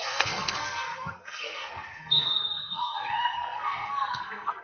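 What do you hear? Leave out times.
A referee's whistle blown sharply to restart a wrestling bout.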